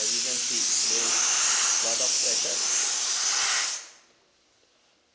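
Compressed air rushing out of the opened brass ball valve on a dental air compressor's tank: a loud, steady hiss that stops about three and a half seconds in.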